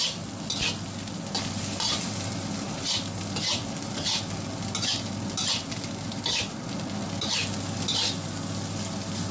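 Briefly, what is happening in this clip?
Rice sizzling as it stir-fries in a wok, with a spatula scraping and clacking against the pan in quick strokes.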